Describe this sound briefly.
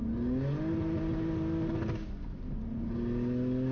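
Turbocharged BMW E30's M50 straight-six, with a 3-litre crank and a Precision turbo, at full throttle, its pitch rising steadily through each gear and dropping sharply at each of about five upshifts. Heard from inside the cabin with the window open a little.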